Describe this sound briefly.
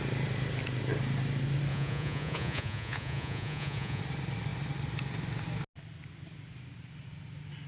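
A steady low engine hum from a motor vehicle running close by.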